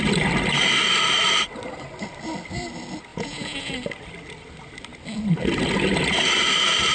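Scuba diver breathing through a regulator underwater: two breaths about five seconds apart, each a rush of hiss and bubbling that lasts one and a half to two seconds.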